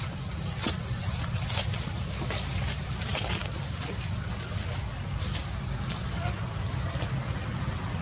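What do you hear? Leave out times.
Forest insects, crickets or cicadas, keep up a steady high-pitched drone with repeated short chirps.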